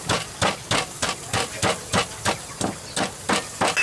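Stone pestle pounding ingredients in a granite mortar: a steady rhythm of sharp knocks, about three strikes a second.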